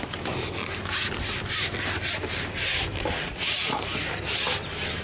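Carbon fishing pole shipped back hand over hand while a hooked fish is brought in, giving repeated rubbing strokes, about two a second.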